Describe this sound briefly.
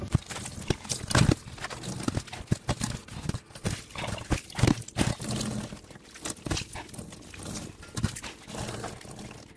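Cheese curd wrapped in a cloth being pressed and kneaded by hand inside a stainless-steel colander in a sink, squeezing out the whey: soft wet squelching and rustling with irregular knocks.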